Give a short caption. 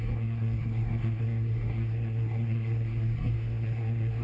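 Engine of an Air Creation Tanarg microlight trike running steadily at takeoff and climb power, a loud, even drone.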